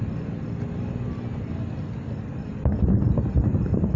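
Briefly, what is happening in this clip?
Distant fireworks going off in rapid volleys of dull booms and cracks.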